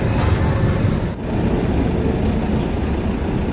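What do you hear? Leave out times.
City trams running on street track, with steady rolling noise and a faint hum.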